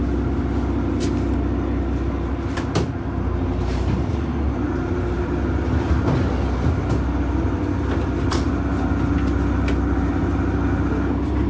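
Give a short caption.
Lobster boat's engine running steadily, with scattered clicks and knocks from the handling of lobsters and traps on deck.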